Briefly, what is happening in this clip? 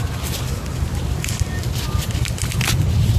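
Fingers peeling the thick rind off a large lime, with irregular small crackles and tearing clicks as the peel comes away. Chickens call faintly in the background, a few times.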